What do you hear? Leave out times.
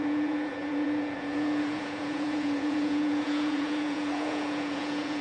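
Vacuum machine running steadily.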